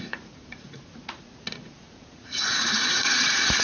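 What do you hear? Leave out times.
A few light clicks and knocks.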